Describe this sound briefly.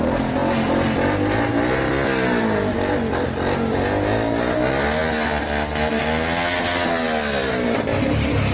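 The mini truck's Honda 200 cc engine running and being revved, its pitch rising and falling several times.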